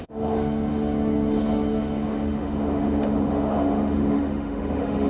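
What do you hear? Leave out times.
A steady, engine-like mechanical drone with wind on the microphone.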